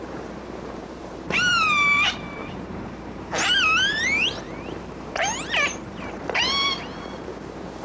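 Hydrophone recording of a captured killer whale's distress cries: four separate squealing calls, each under a second, that swoop up and down in pitch, over a steady hiss.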